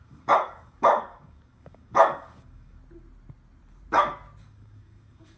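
Shih Tzu giving four short, sharp barks: two in quick succession about half a second in, a third a second later, and the last about two seconds after that.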